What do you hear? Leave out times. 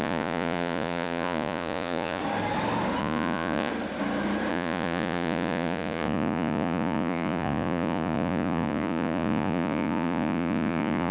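AFV-55 tracked armoured vehicle driving, its engine running loud and revving up and down under load, with track rattle. The sound shifts abruptly a few times between shots.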